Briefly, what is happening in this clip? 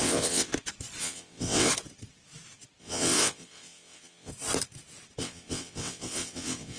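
Metal tools cutting through packed kinetic sand.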